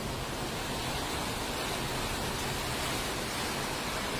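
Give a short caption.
Heavy monsoon rain falling steadily: a dense, even hiss of rain on the terrace and rooftops.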